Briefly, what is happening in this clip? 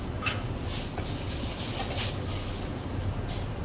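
A cleaver chopping marinated goose on a thick wooden chopping block.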